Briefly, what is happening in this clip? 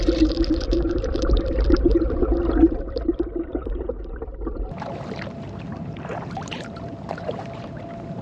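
Kayak paddle strokes dipping and splashing in lake water, over a steady low wind rumble.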